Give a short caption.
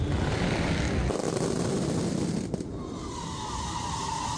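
Daytime fireworks.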